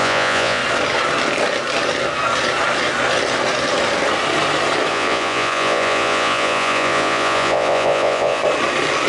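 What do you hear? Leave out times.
Electric hand mixer running steadily, its beaters creaming butter with white and brown sugar in a mixing bowl.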